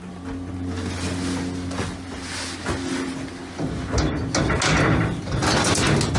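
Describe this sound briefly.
Metal-framed wire-mesh enclosure knocking and rattling as a lioness tugs at a toy held through the mesh.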